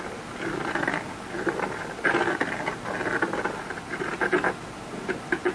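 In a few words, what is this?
cat teaser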